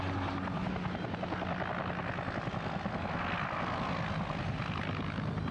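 Helicopter flying, its rotor blades making a rapid, steady beat.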